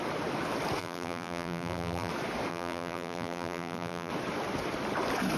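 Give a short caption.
Creek water running steadily over a rocky streambed.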